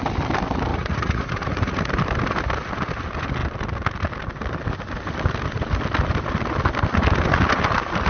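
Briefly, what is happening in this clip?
Honda Africa Twin motorcycle under way at road speed: wind rushing over the microphone and tyre noise, with the engine running steadily underneath.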